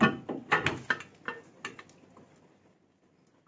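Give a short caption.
Metal hand tools clicking, clinking and knocking against rear axle and brake parts during reassembly, in irregular bursts.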